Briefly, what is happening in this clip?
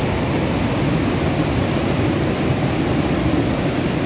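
Shallow stream rushing fast over bedrock.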